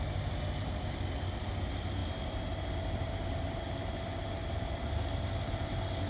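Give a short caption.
Fire engine's diesel engine idling steadily, a low, even rumble with a faint thin whine above it.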